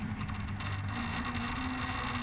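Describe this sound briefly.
Motorcycle engine heard from the bike with heavy wind noise while cruising.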